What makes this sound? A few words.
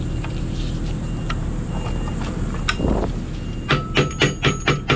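mallet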